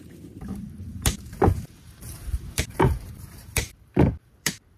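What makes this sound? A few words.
wood chopping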